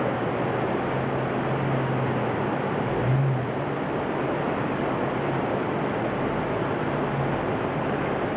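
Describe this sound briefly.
Rushing creek water over rocks, with a rock-crawler buggy's engine running at low revs under it, rising and falling as the throttle is worked to crawl over boulders and into the creek.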